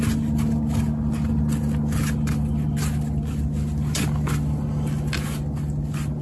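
Gloved hands scratching and rustling through loose potting soil around a young cherry tree's trunk and surface roots in a plastic garden pot, in many small irregular crackles. A steady low mechanical hum runs underneath.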